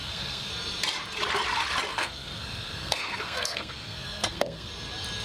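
Hands moving handfuls of chopped greens and vegetables from a steel bowl into a pot of water, with two spells of splashing and a few sharp clicks.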